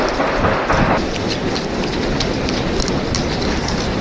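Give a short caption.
Footsteps and jostling gear of a soldier moving quickly on foot, picked up by a helmet-mounted camera, with many short knocks and rustles.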